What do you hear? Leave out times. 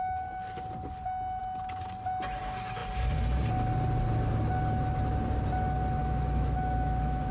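A dashboard warning chime dings repeatedly while a few clicks sound.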